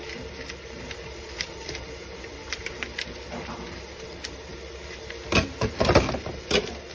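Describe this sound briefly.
Kitchen faucet running steadily into a stainless steel sink during hand dishwashing, with several bursts of clatter and knocks as plastic dishes and spoons are handled and rinsed under the stream.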